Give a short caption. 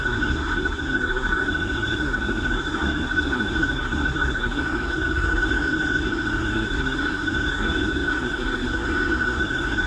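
Steady drone of a fighter jet heard from inside the cockpit in flight.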